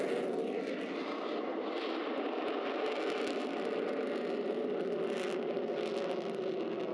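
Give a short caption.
Fighter jet's engine running at high power overhead, a loud, steady roar of jet noise.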